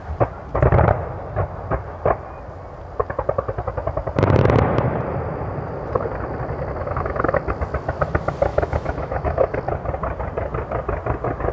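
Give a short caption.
Aerial fireworks display: shells bursting with loud bangs.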